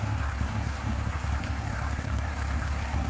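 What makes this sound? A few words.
tractor engine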